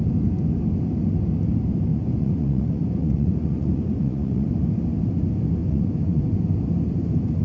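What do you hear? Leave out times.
Steady low rumble of engine and airflow noise inside a jet airliner's cabin, heard from a window seat as the plane descends on approach to land.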